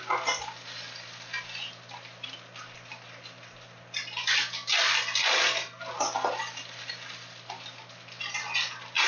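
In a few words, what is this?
card pack wrapper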